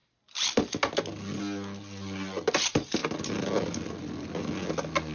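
Two Beyblade Burst tops, Astral Spriggan and Brave Valkyrie, launched into a clear plastic stadium about half a second in. They spin with a steady whir, clacking sharply against each other and the stadium wall many times.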